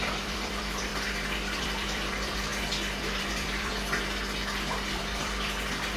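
Water rushing and splashing steadily into an aquarium, like a filter return or pump outflow, with a steady low hum beneath and a few slightly louder splashes.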